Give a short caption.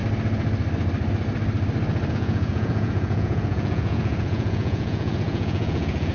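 Engine of a wooden river boat running steadily under way: a low, even hum that holds the same pitch throughout.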